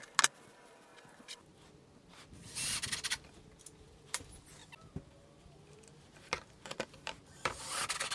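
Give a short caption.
Wooden pieces being handled on a plywood workbench: scattered knocks and clicks, with a few short scrapes as wood slides on wood.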